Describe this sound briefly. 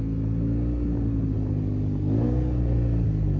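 Yamaha TMAX 530 maxi-scooter's parallel-twin engine running while riding at low speed.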